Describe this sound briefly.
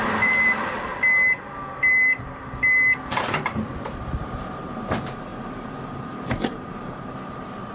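Microwave oven heating a marshmallow: a few clicks and two short beeps.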